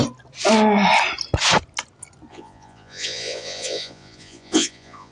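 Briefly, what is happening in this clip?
People eating at a table: chewing and slurping of noodles and pani puri, with a few sharp clicks of spoons against steel and china dishes.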